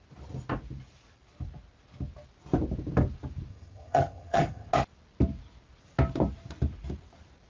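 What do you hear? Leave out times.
Irregular knocks and taps of hand work with tools on wood.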